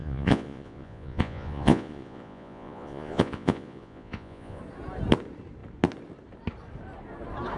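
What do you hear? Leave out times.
Fireworks display, heard from a distance.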